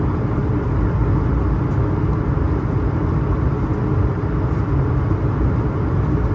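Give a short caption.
Steady cabin noise inside an Airbus A220-300 in flight: a low, even rumble and rush of airflow and its Pratt & Whitney PW1500G geared turbofan engines.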